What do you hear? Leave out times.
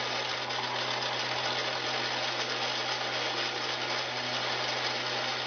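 Metal lathe running with a steady motor hum and the hiss of a tool cutting a small metal part.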